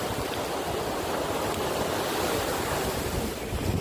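Shallow sea surf washing up the sand and swirling around bare feet at the water's edge, a steady hiss of breaking foam. Wind rumbles on the microphone underneath.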